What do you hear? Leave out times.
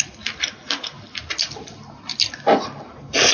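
Close-miked eating of braised short ribs: wet chewing and mouth sounds mixed with spoon and chopsticks clicking against the dish, in short separate bursts throughout.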